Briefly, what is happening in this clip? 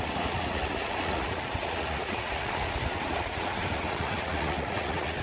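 Lower Düden Waterfall plunging off the cliff into the sea: a steady, unbroken rush of falling water.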